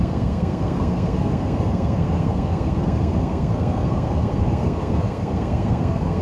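Steady low rumble of a ferry under way, heard from its open deck.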